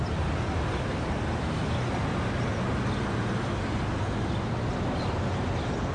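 City street traffic ambience: a steady rumble of passing vehicles.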